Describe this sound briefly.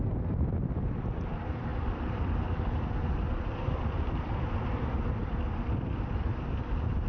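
Wind buffeting the microphone of a bike-mounted camera while a mountain bike rolls along, with heavy low rumble throughout.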